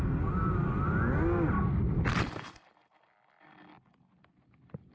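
Electric motor and propeller of a small FPV foam plane whining, the pitch rising and falling with the throttle. About two seconds in it ends with a sharp crash as the plane hits the grass, and the motor stops. After that only a few faint clicks and rustles remain.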